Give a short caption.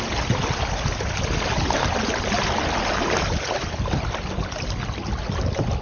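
Steady rush and splash of lake water against the hull of a moving sit-on-top kayak, with wind rumbling on the microphone.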